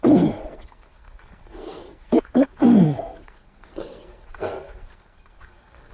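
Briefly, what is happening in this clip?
A man coughing and clearing his throat.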